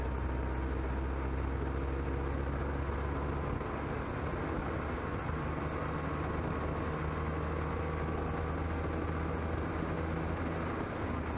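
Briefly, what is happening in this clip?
Motor vehicle driving under a moving camera.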